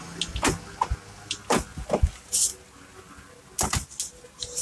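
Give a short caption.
A scattered series of sharp clicks and knocks inside a car cabin, about seven in all, over a faint low hum, as the car's controls are handled while it is switched off.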